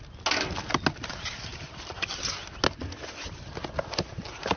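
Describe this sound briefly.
A cardboard shipping box being opened and its contents pulled out: irregular crackling, scraping and rustling of cardboard and packaging, with scattered sharper knocks.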